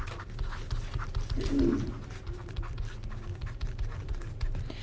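Stylus tapping and scratching on a tablet screen while handwriting, a string of light irregular clicks over a steady low hum, with a brief faint low murmur about two seconds in.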